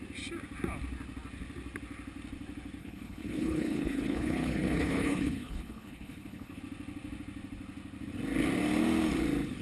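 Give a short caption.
KTM 990 Adventure's V-twin engine pulling at low speed up a rocky trail, with repeated bursts of throttle.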